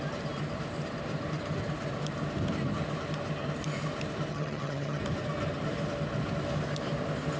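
Diesel switcher locomotive engine running with a steady low hum as it pulls a passenger train slowly along the track, growing a little louder about two seconds in.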